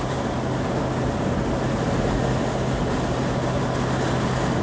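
A vehicle driving at a steady speed on a paved road: a constant low engine hum under even road noise.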